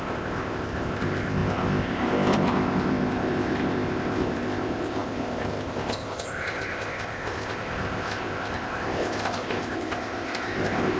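Land Rover Discovery engine running under load as it drives over a rough dirt track, heard from inside the cabin, with a few short knocks and rattles over the bumps.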